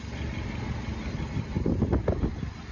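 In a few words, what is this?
car engine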